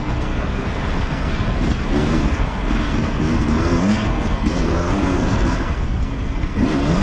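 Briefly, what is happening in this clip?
Beta RR 250 Racing two-stroke single-cylinder engine, fitted with an S3 high-compression head, revving hard and easing off again and again under load while ridden, its note rising and falling through the gears.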